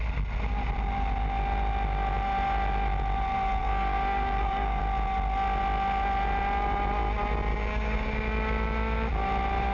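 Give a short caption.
PVP two-stroke superkart engine heard onboard at racing speed.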